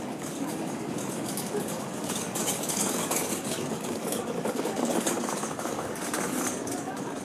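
Busy pedestrian street: people's voices, with the rumble and rattle of suitcase wheels and a hand cart rolling over brick paving, loudest around the middle.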